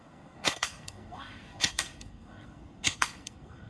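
Electric airsoft replica AR-15 firing plastic pellets one shot at a time: three shots a little over a second apart, each a sharp double crack.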